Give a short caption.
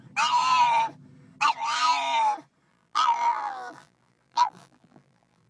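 A pug whining in long, high cries that fall in pitch, about six of them, with a couple of short yelps in a lull. It is his excited reaction to being told he is going to the pet store.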